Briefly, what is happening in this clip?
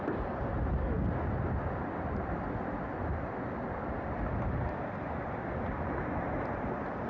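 Fast-flowing muddy floodwater rushing down a street in a steady, loud torrent, with a few stronger low rumbles.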